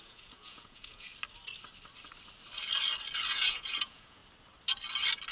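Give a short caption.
Staff and sponge scrubbing inside the bore of a reproduction 1841 field 12-pounder cannon just after a blank was fired, heard as three bursts of rough scraping.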